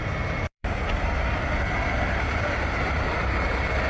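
Steady street noise with the low rumble of an idling semi-truck's diesel engine. The sound cuts out to silence for a moment just under a second in, then carries on unchanged.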